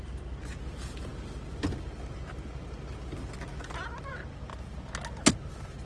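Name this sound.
car engine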